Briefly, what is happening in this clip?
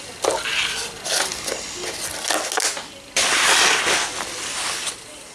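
White kitchen paper towel being torn by hand into strips.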